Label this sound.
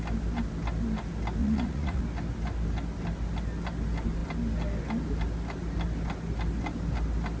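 clock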